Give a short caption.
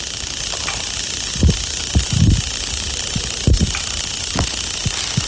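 Irregular handling noises from a hand-cranked circular sock machine as its needles are moved by hand with fingers and a small tool: scattered dull low knocks.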